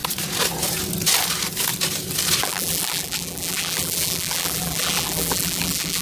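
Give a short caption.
Wet sand-cement lumps being squeezed and crumbled by hand in a basin of water: a dense run of gritty crunching and crackling. The sound changes abruptly a few times as one crumbling take gives way to another.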